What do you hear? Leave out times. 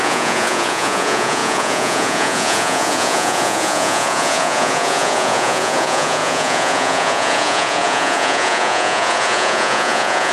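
A pack of limited-class dirt-track race cars running laps on a dirt oval. Several engines overlap, their notes rising and falling as the cars pass and throttle through the turns, with no break.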